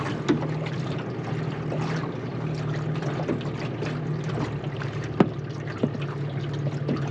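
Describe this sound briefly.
Small tiller outboard motor on an aluminium dinghy running steadily at low trolling speed, with water rushing and splashing along the hull. A few sharp knocks stand out over the steady hum.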